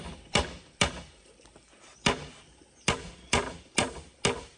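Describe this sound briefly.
Hammer blows on a bamboo-and-wood frame.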